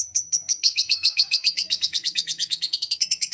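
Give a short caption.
Male lovebird chattering in fast, high, unbroken runs.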